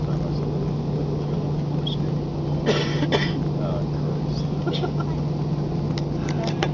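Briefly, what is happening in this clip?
Airliner jet engines heard from inside the cabin during takeoff: a steady drone with a low hum.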